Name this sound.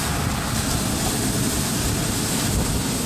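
waves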